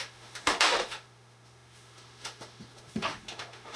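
Stiff vacuum-formed plastic sheet and parts being handled and knocked against a pegboard table, giving a few short clattering knocks, loudest about a second in, over a steady low hum.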